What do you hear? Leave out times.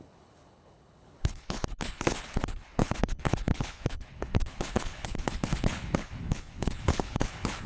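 A firecracker belt (a string of small firecrackers) going off.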